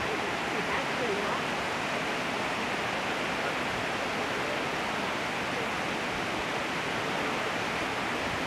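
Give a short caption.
Rushing white water of the Brooks River rapids, a steady even rush throughout.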